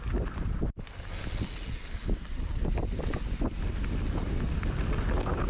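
Wind buffeting the microphone of a camera carried on a mountain bike descending a rough trail, with the bike's rattles and knocks over rocks and roots. The sound drops out for an instant about half a second in.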